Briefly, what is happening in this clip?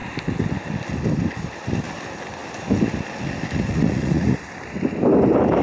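Wind buffeting the microphone in surges, over the steady rumble of in-line skate wheels rolling on rough asphalt.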